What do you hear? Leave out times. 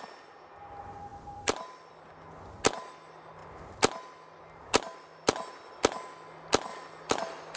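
Calico M900 9mm semi-automatic carbine firing a long string of single shots through its 50-round helical magazine.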